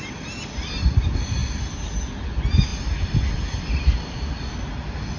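Electric suburban train pulling away from the station, a low uneven rumble that swells from about a second in. Birds chirp over it in quick, repeated arched calls.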